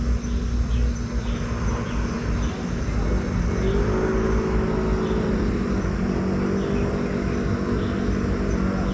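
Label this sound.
vehicle engine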